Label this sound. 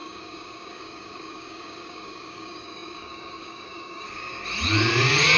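drone motors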